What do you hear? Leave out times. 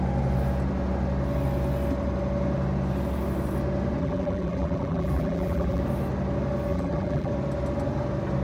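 Diesel farm tractor engine running steadily.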